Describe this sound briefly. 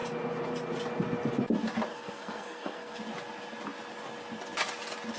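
Household items being handled and set down on a counter.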